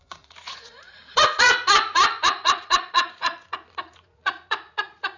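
A woman laughing hard: a quick run of loud ha-ha bursts starts about one and a half seconds in, then trails off into softer, more widely spaced chuckles.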